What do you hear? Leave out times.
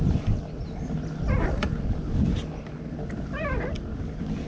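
Pedal-drive fishing kayak moving across choppy lake water: a low rumble of water against the hull and wind on the microphone, with a few short wavering squeaks.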